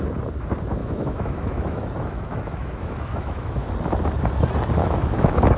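Wind buffeting the microphone of a phone held at a moving car's open window, over the low rumble of the car and its tyres on the road.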